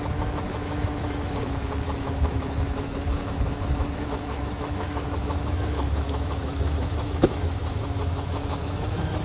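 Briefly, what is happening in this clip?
Halo Rover hoverboard rolling along a concrete path: a steady hum from its motors over the rumble of the wheels.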